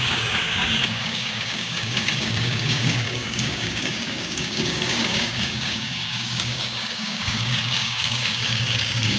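Battery-powered TrackMaster toy trains running on plastic track: a steady small-motor and gearbox drone with the rattle of the wheels on the track.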